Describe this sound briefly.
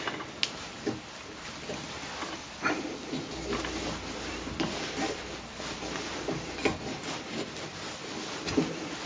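A hand tap being turned in a tap wrench to cut a thread in steel: faint scraping with irregular small clicks and creaks as the tap cuts and is backed off to break the chips.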